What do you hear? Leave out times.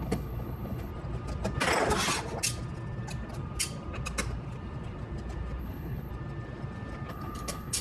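Small scattered clicks and taps of a hand screwdriver backing screws out of a laptop's plastic bottom case, and of the screws being handled.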